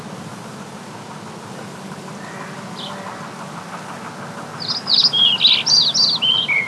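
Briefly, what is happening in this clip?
Songbird chirping in quick high phrases.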